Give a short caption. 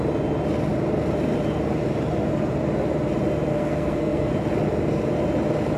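Fire engine running steadily with a constant engine hum.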